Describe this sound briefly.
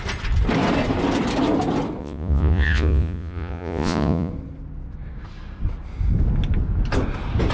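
Repeated clanks, bangs and scraping of sheet metal as a scrap appliance is wrestled free and moved about.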